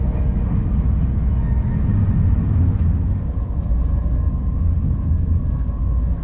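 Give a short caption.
Interior running noise of a Deutsche Bahn ICE 1 high-speed train at speed, heard inside the passenger car: a steady low rumble from the wheels and running gear with a faint steady hum over it.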